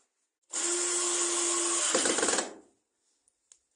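Electric mitre saw started up, its motor running with a steady whine for about a second, then cutting through a wooden batten, the sound rougher during the cut, before it stops just under three seconds in.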